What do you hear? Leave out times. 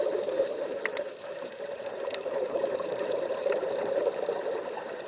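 Scuba divers' regulator exhaust bubbles underwater.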